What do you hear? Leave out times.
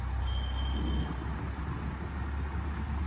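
Riding in a moving auto-rickshaw.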